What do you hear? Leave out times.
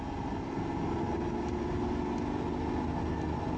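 Toyota MR2 Spyder's engine heard from inside the cabin under hard acceleration.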